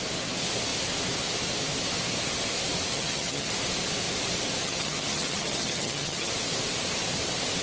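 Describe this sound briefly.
Steady, even rushing noise with no distinct events, like hiss or running water.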